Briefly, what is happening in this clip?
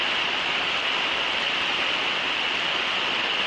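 River water rushing steadily, an even hiss with no separate splashes standing out.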